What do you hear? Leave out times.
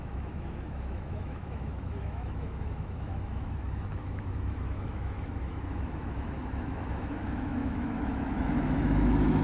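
Diesel engine of an Ikarus 280 articulated city bus running as the bus comes in to the stop.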